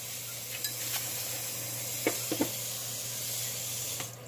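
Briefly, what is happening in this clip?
Kitchen clatter.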